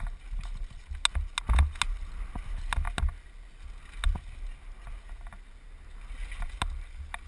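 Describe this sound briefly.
Downhill mountain bike ridden fast over a rough dirt trail, heard from a helmet-mounted camera: a constant wind rumble on the microphone, with frequent irregular knocks and rattles from the bike over bumps.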